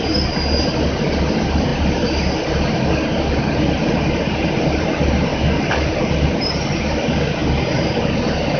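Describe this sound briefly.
Inside a moving city transit bus: the diesel engine and road noise run steadily with an even low pulse.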